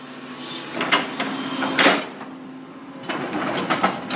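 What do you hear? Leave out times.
Large rocks clattering and grinding against one another and against a steel bed as an excavator bucket scoops and drops them, in a dense run of irregular knocks, over the steady hum of the excavator's engine.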